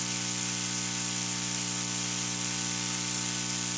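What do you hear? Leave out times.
Steady hiss and electrical hum from the recording setup: the white noise of the open sound system, unchanging throughout, with no other sound over it.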